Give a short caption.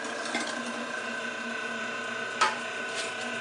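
A 1.5 horsepower stainless steel electric meat grinder running steadily, grinding cooked meat scraps as they are pushed down its feed throat. A few sharp knocks sound over the motor's steady hum.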